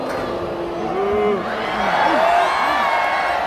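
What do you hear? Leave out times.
Arena crowd noise.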